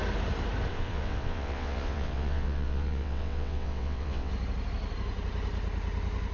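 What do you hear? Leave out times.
Honda Africa Twin CRF1100L motorcycle running on the move, its engine under a heavy low wind rumble on the microphone.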